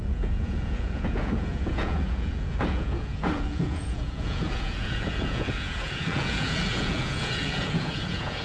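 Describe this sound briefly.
Heritage railway train running along the track: a steady, loud rumble of wheels on rail, with a few scattered clanks and clicks.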